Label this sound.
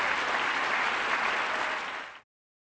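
audience applause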